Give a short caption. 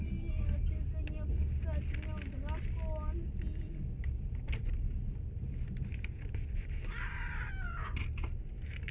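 Passenger train running, heard inside the carriage.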